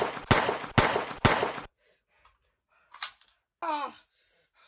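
Rapid gunfire, about two shots a second, four sharp shots that stop abruptly; about four seconds in, a short pained groan falling in pitch as if from someone who has been shot.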